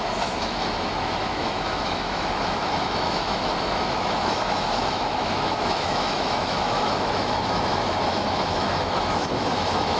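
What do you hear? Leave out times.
GT22 diesel-electric locomotive hauling a short train, approaching the station and rolling past close by: a steady loud rumble of engine and wheels on rails.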